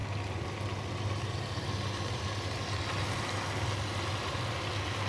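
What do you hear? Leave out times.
Chopped tomatoes and chicken sizzling in a hot pot as they are stirred with a spatula.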